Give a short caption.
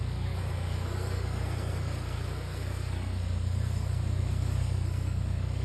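A farm vehicle's engine running steadily while driving, heard from inside the cab as a low drone.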